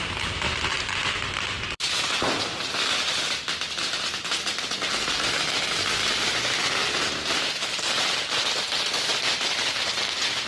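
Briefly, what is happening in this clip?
Firecrackers going off on the street, with many small bangs and pops running together into a dense, continuous crackle.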